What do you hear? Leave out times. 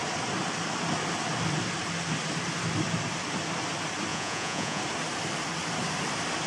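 Heavy rain pouring on a moving car, mixed with the hiss of tyres on a flooded road, heard from inside the cabin as a steady, unbroken wash of noise.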